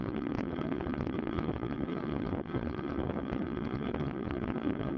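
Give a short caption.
Steady rushing wind and road noise from a road bicycle in motion, picked up by the camera riding along, with a few brief clicks scattered through it.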